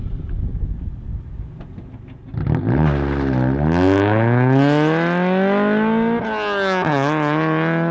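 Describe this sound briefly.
Toyota Corolla GT-S AE86 engine pulling away hard after a few knocks, revving up through the gears, its pitch climbing and dropping back at each shift.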